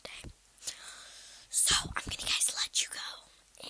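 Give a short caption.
A girl whispering close to the microphone in short, breathy phrases with pauses between them.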